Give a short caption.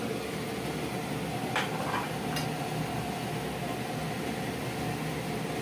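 Steady rushing hum of kitchen background noise.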